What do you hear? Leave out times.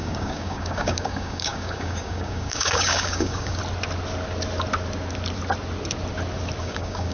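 Bow-mount electric trolling motor humming steadily.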